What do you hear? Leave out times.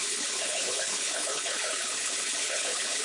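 A calf drinking water from a hand-held plastic bucket, with steady slurping and sloshing.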